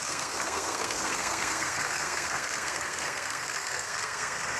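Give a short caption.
Motorised Lego train with two train motors running on plastic Lego track: a steady whir with a fast, light clicking of wheels over the track.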